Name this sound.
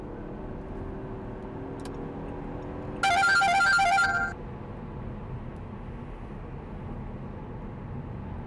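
car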